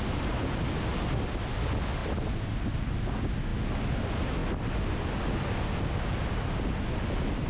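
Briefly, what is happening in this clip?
Ocean surf breaking and foaming waves washing in around the pier pilings, a continuous loud rush of water with a heavy low rumble of wind buffeting the microphone.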